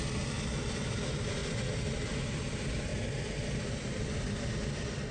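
Hot-air balloon's propane burner firing: a loud, steady roar that cuts off suddenly near the end.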